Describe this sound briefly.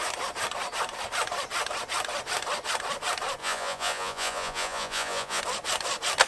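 Hand saw cutting through wood in quick, even back-and-forth strokes.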